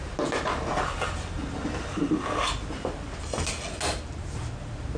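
Kitchen knife scraping and tapping against the rim of a metal pie plate as dough is cut around it: a scatter of light clicks and knocks, the sharpest about three and a half seconds in.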